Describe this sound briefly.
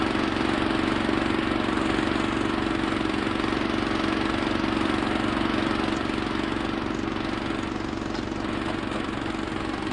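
Engine of a small hydraulic digger running steadily, a constant low mechanical hum.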